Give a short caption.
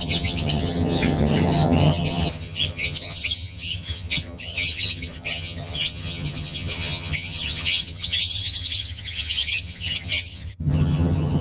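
Many small caged birds chirping and chattering at once, a dense overlap of quick high calls.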